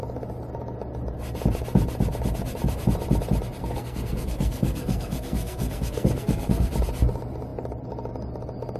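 A cloth dampened with isopropyl alcohol is rubbed briskly back and forth over the plastic underside of a Commodore computer case, scrubbing off permanent marker. Quick strokes, about two or three a second, start about one and a half seconds in and stop about seven seconds in.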